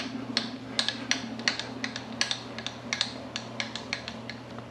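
Milling machine table being traversed along its Y axis: quiet, rapid, irregular clicking over a faint low hum, thinning out near the end.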